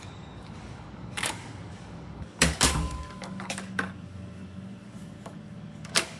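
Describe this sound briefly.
Scattered sharp clicks and knocks over a steady low hum.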